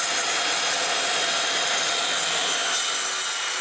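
Bosch handheld circular saw cutting along an 18 mm plywood board, a steady hiss of the blade through the wood.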